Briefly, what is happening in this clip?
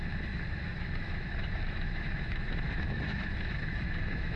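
Motorcycle engine running steadily at low speed along an unpaved track, with wind noise and scattered short ticks from the gravel surface.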